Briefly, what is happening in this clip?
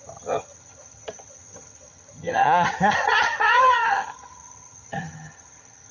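Insects buzzing in a steady high-pitched drone.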